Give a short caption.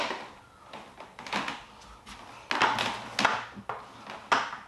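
Handling noise: irregular taps and knocks, about ten in all, as a pressure-washer wand and hose are picked up and moved about.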